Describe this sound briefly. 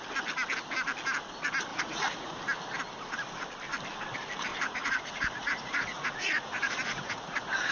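A flock of waterfowl on open water calling: many short calls, one after another and overlapping.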